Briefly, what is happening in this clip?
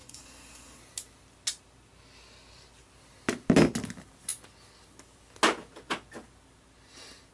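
Metal hand tools and parts being handled: irregular sharp clanks, clinks and rattles scattered throughout, some single and some in quick clusters.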